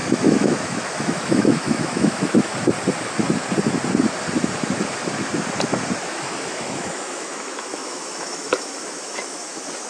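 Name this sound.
wind noise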